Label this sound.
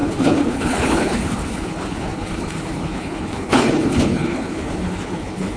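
machinery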